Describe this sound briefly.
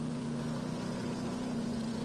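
Engine of a tracked remote-controlled brush mower running steadily and loudly while it cuts through tall grass and brush.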